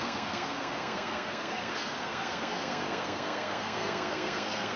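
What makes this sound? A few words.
train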